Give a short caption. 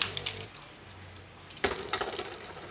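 Beyblade spinning tops hand-launched into a plastic stadium bowl.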